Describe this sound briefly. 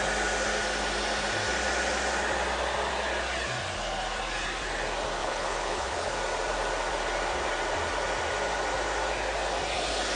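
Handheld hair dryer running on its low setting, blowing wet acrylic pour paint across a canvas to open up cells. A steady airflow hiss with a thin steady motor whine.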